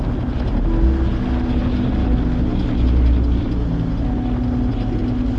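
BMW R 1250 GS boxer-twin engine with an Akrapovic exhaust, running steadily while riding, mixed with wind noise.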